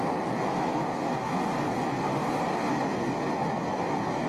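Electric commuter train pulling out of an underground station platform: a steady rumble of wheels and running gear. The last car clears the platform near the end.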